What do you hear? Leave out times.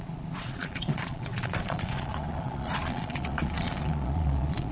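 Slime being pressed and squeezed by hand, including dark slime flecked with gold foil: many small sticky pops and clicks.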